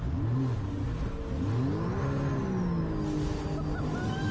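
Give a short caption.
Sea-Doo jet ski engine revving up and down over and over.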